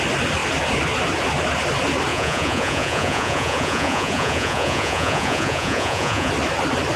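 Steady rushing of river rapids, water running fast through and beside a shelf of ice, without a break.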